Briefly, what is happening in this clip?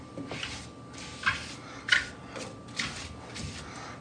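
Wet sponge scrubbing across an enamel stovetop, with about five short, sharper scrubbing strokes standing out over a faint steady background hum.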